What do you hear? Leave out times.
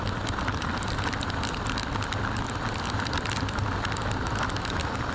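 A motorcycle being ridden in the rain: a steady, loud rush of wind and engine on a mounted camera's microphone, with constant crackling.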